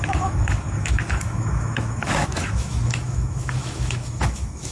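Chopsticks clicking and scraping against bowls of noodle soup while eating: a dozen or so irregular light clicks, with one longer, noisier sound about two seconds in.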